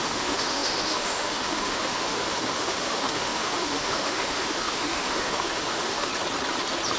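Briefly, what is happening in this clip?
A stream running steadily, with a few faint, short high chirps now and then.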